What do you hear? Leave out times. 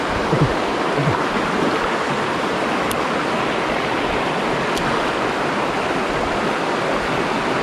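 Shallow mountain-stream rapids rushing steadily over rocks.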